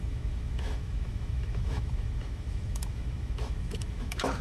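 Computer mouse clicking: single clicks roughly a second apart over a low steady hum, with one louder click about four seconds in.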